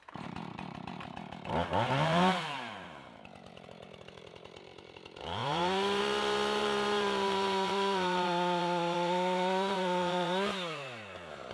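Two-stroke chainsaw idling, blipped once about one and a half seconds in, then revved up to a high steady pitch about five and a half seconds in and held there for about five seconds before dropping back to idle.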